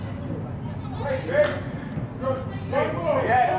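Voices shouting and calling out at a football match, louder and busier in the second half. One sharp knock comes a little before the middle.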